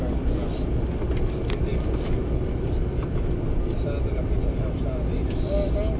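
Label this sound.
bus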